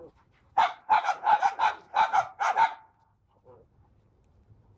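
Dog barking: a brief wavering whine at the start, then, about a second in, a quick run of about eight loud, sharp barks lasting about two seconds.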